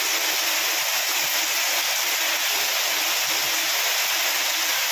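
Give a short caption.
Heavy tropical rain pouring steadily onto broad banana leaves and dense foliage: a constant, even hiss of downpour.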